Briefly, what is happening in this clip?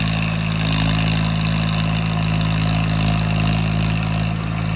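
Swaraj 855 tractor's three-cylinder diesel engine running under heavy load, hauling a fully loaded paddy trolley, at a steady pitch.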